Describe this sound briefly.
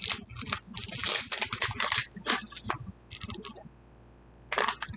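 Crinkly plastic-foil wrapper being peeled and torn off a Mini Brands surprise ball.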